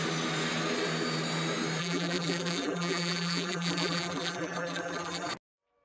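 Heavy multi-engine propeller aircraft droning steadily, like a bomber formation in flight, then cutting off abruptly about five and a half seconds in. Just before the end an air-raid siren starts winding up, its pitch rising.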